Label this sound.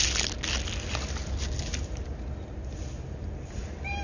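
cat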